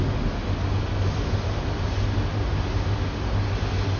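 A steady low hum with a faint even hiss over it, unchanging throughout.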